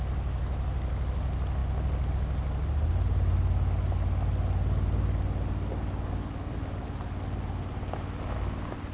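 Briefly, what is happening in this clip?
2019 Mercedes-Benz G-Class engine running under load on a dirt track.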